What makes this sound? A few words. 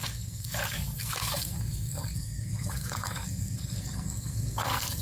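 wading in mud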